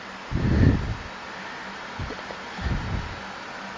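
Steady hiss and faint hum of the space station's cabin ventilation fans, with a few low bumps, the strongest about half a second in.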